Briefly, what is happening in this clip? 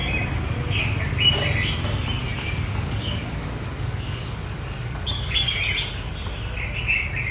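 Caged red-whiskered bulbuls singing short, chirpy phrases.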